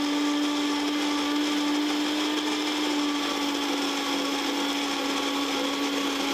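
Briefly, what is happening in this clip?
Personal bullet-style blender's motor running, grinding coriander, mint, green chillies, garlic and roasted chana dal into a chutney paste.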